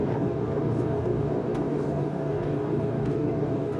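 Excavator's diesel engine idling with a steady, even hum, with a few faint ticks.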